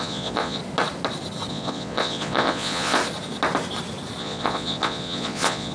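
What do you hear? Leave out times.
Chalk writing on a blackboard: a long run of sharp, irregular taps and short scrapes as letters are written stroke by stroke.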